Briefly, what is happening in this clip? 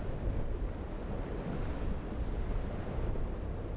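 Wind buffeting the microphone over rough, breaking surf and the churn of a motor yacht's wake: a loud, steady rushing noise that swells and eases, heaviest in the low end.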